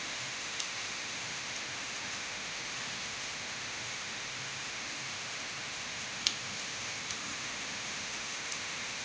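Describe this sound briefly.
Torrential rain pouring steadily onto flooded ground and standing water, an even hiss of drops.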